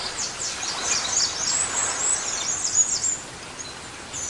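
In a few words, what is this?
bird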